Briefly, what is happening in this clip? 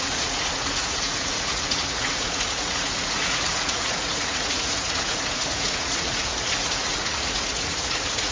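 Heavy rain falling, a steady even hiss with individual drops ticking through it.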